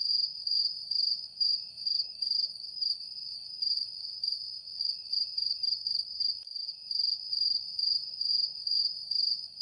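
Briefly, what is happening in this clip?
Cricket chirping.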